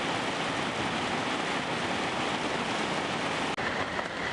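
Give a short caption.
Heavy rain falling steadily, a dense even hiss of rain.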